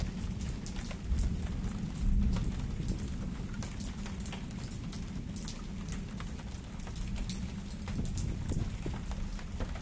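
Rain falling in a severe storm, many close drops ticking sharply over a steady low rumble that swells briefly about two seconds in.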